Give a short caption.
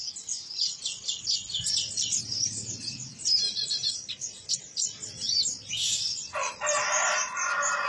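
Caged kolibri ninja sunbird giving a rapid, high, chattering call (cetrekan) throughout.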